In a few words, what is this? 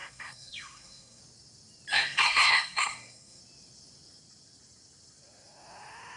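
chicken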